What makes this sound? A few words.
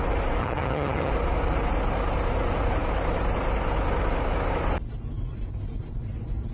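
car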